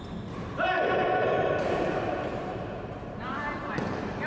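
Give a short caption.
Badminton rally in a large indoor hall: a series of sharp racket strikes on the shuttlecock, with players' voices calling out between the shots.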